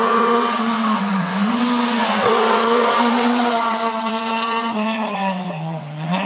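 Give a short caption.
Rally car engine at high revs, passing close and heading away. Its pitch drops and climbs again several times as the driver shifts gear or lifts off.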